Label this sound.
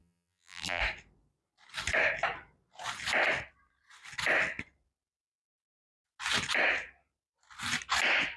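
knife cutting cabbage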